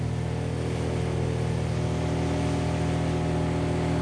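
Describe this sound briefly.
Outboard motor of a small fishing boat running steadily under way.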